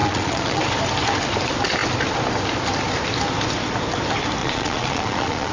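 Outdoor ambience: a steady hiss with scattered small crackles and ticks like patter, a louder burst of crackling about one and a half seconds in, and a faint regular peep about twice a second.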